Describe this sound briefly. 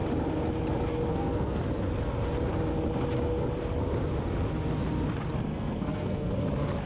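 Motor vehicle running steadily at road speed, its engine note drifting slightly up and down under heavy wind noise on the microphone.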